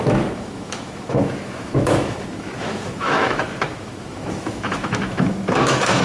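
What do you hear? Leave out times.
Scattered knocks, clicks and rubbing of a classic car's interior door panel and trim handles being pressed and fitted onto their shafts by hand.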